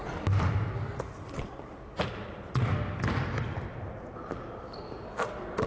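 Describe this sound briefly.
A basketball bouncing on a hardwood gym floor.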